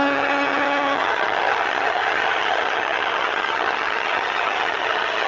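A steady, loud rushing noise laid over an end title card, opening with a pitched tone that drops in pitch and holds for about a second before giving way to the plain noise.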